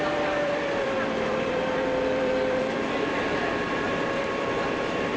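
MCW Metrobus engine and transmission heard from inside the passenger saloon while the bus is driving: a steady mechanical whine that drops slightly in pitch about a second in, then holds.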